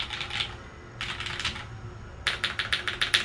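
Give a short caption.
Typing on an LZ XE top-mount keyboard with lubed Cherry MX Red linear switches on a stainless steel plate, in bursts of rapid keystrokes with short pauses between.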